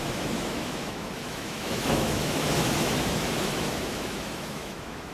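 Sea surf: a steady rush of waves that swells about two seconds in, then slowly fades.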